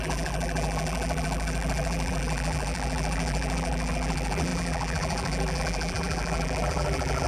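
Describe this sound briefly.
Case 1845C skid steer loader's diesel engine running steadily while the machine drives and works its bucket.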